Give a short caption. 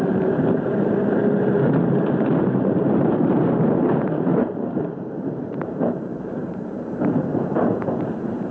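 Street traffic.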